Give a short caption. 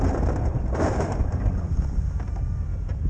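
Pickup truck engine running steadily under the plowing, with wind on the microphone, and a few short noisy bursts from the V-plow working the snow.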